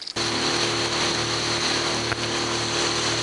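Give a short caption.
A small 30 hp motorboat's engine running steadily under way, with rushing wind and water.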